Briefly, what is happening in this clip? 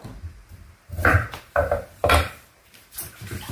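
Kitchen knife cutting deodeok root on a thick wooden cutting board.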